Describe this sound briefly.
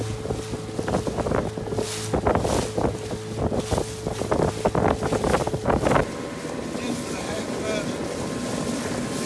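Small outboard motor pushing an inflatable boat along at a steady note.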